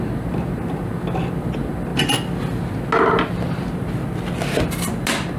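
Metal parts of a jeweller's ring-holding fixture on a ball vise clinking and knocking together as the ring holder is released and handled: a single click about one and a half seconds in, another about a second later, then a short cluster of clicks near the end.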